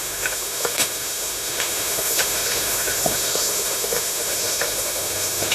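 Tempura-battered pineapple ring frying in hot oil in a small pot: a faint, steady sizzle. A sharp click about a second in.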